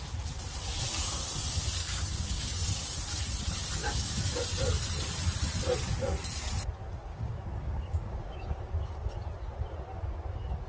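Garden hose spray hitting a Jeep's tire and wheel well: a steady hiss of water that cuts off abruptly about six and a half seconds in.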